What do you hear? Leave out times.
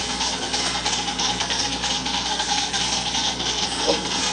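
Rapid, uneven clicking over a steady hum.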